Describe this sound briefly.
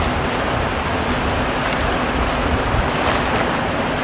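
Steady rushing outdoor noise, with faint rustling and a few soft ticks as a sleeping bag is pulled out of its nylon stuff sack.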